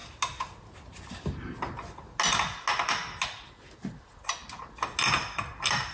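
Light metallic clicks and taps from a CVT drive clutch weight and its pivot pin being handled and pushed into place, coming in irregular clusters, busiest about two seconds in and again near the end.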